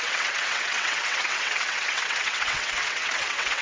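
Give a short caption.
Live audience applauding: dense, steady clapping.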